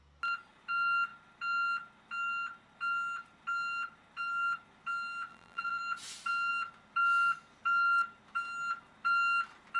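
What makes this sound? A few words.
reversing alarm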